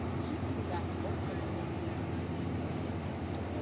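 Steady low drone of a towboat's diesel engines as it pushes a string of barges along the river, with faint voices murmuring underneath.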